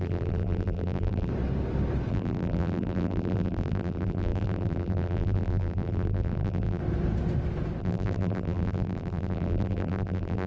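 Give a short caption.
Scania K280UB bus under way, its 9.3-litre five-cylinder DC9 diesel and ZF Ecomat six-speed automatic heard from inside the cabin. The engine note rises and falls as it drives, with short interior rattles throughout.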